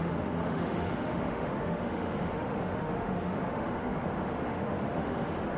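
Diesel locomotive running as it moves through the station: a steady rumble, with an engine hum that fades about half a second in.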